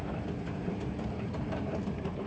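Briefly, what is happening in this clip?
Underground MRT station with a train at the platform below: a steady train rumble.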